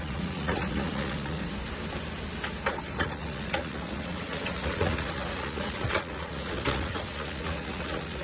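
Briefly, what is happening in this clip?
Diesel engine of a large crawler bulldozer running steadily under load, with scattered knocks and clatter from its tracks and the stone being pushed.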